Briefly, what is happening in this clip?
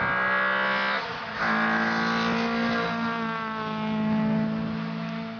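Rally car engines at full throttle, revving up through gear changes.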